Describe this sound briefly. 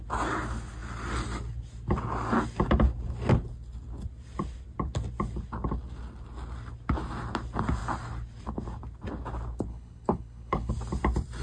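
Green kinetic sand being pressed, scraped and crumbled by hand in short irregular bursts of soft crackling, mixed with light clicks of steel shape cutters.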